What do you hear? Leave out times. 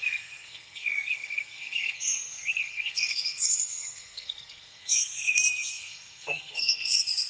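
Common kingfisher calling.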